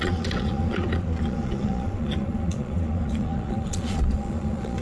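Small plastic clicks and taps of LEGO minifigures and bricks being handled and pulled off a model, over a faint steady hum. There is a soft low thump about four seconds in.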